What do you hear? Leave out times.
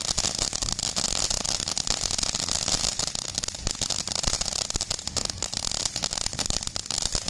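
TNT Fireworks' 3 Amigos ground fountain spraying sparks: a steady hiss with fine crackling running through it.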